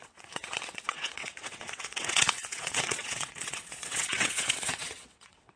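Clear plastic wrap being torn and crumpled off a boxed perfume by hand: a dense run of crinkling and crackling that dies away about four and a half seconds in.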